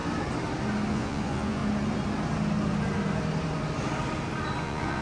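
Steady whirring of a cotton candy machine's spinning head, with a faint murmur of voices.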